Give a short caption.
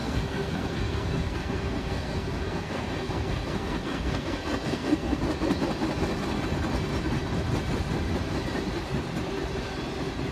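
Covered hopper cars of a freight train rolling past, the steel wheels clicking steadily over the rails.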